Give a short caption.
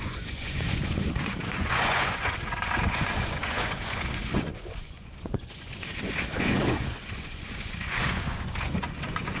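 Wind rushing over the camera microphone during a fast run down a snow-covered piste.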